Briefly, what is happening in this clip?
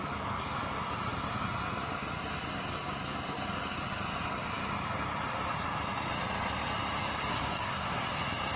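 Hose-fed handheld blowtorch burning with a steady hiss of its flame.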